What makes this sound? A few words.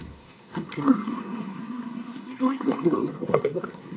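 sink drain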